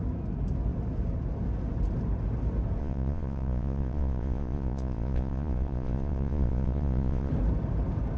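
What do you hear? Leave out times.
Heavy diesel engine running under steady load.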